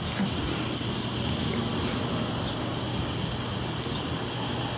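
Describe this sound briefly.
A steady high-pitched hiss throughout, with a few faint, sparse ticks as a soldering iron and solder wire work a joint on a relay circuit board. The joint is being reflowed to repair cracked solder joints on the PGM-FI main relay.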